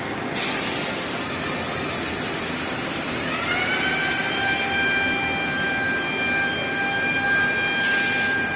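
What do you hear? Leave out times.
Drop tower ride machinery running.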